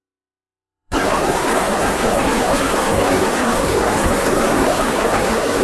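Running water of a shallow stream, cutting in suddenly about half a second in after near silence and then flowing steadily.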